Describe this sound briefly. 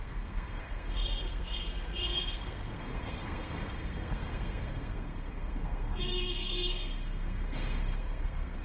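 Busy city street traffic: a steady low rumble of cars.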